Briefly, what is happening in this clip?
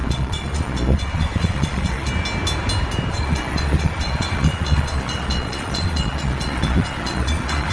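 Freight train cars, covered hoppers and tank cars, rolling past close by: a steady low rumble of steel wheels on rail with frequent clicks and a few sharp clanks.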